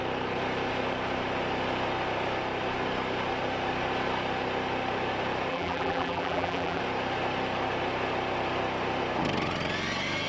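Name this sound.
miter saw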